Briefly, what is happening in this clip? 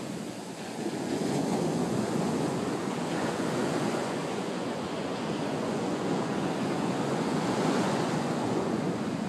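Ocean surf breaking and washing up on a sandy beach.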